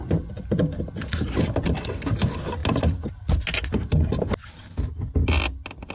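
Screwdriver with a Torx bit working at the T20 screws on a car's taillight assembly: irregular small clicks and taps of the tool against metal and plastic, with a brief scrape near the end.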